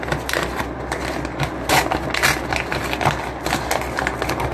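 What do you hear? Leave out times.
A taped paper envelope being torn and pulled open by hand.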